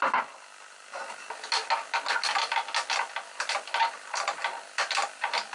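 A single wooden knock as a pine board is set down, then a steel bar clamp being tightened over a glued panel: a quick, irregular run of metallic clicks and rattles from the screw handle and the sliding jaw.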